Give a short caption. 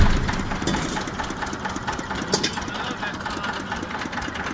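Small engine driving a sugarcane juice crusher, running steadily with a fast, even beat.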